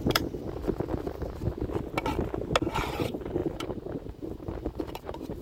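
Metal skimmer-spoon mashing food in a steel pot: faint scattered clicks and a short scrape of the spoon against the pot about two and a half seconds in, over a low steady rumble.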